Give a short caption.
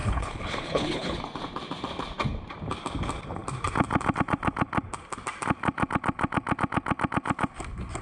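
Airsoft gun firing full-auto.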